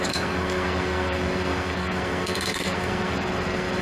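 Small metal clicks from a Williams hand ratchet being reassembled: two sharp clicks at the start, then a quick run of rapid clicks about two and a half seconds in.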